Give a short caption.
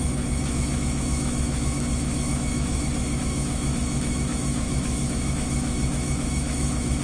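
Treadmill running steadily: an even motor hum and belt noise.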